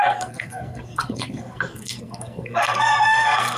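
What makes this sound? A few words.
rooster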